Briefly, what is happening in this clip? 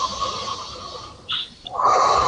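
A woman's strong, deep breaths, blown past palms pressed together in front of her nose and mouth during a powerful-breath exercise.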